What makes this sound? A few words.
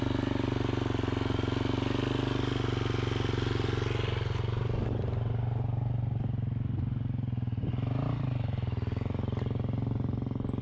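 motorcycle engine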